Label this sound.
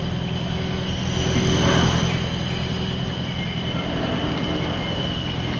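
ambient hum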